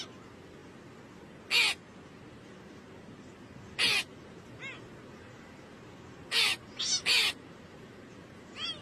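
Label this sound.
cat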